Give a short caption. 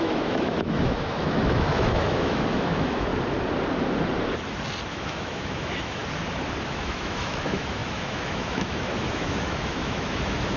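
Whitewater rapid rushing and splashing around an inflatable kayak running down a drop.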